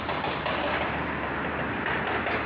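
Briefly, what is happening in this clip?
Construction-site machinery.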